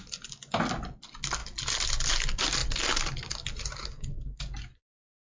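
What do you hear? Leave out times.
A close run of small clicks and light rustling from handling.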